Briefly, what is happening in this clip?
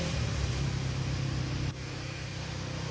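A steady low engine hum, like a vehicle idling.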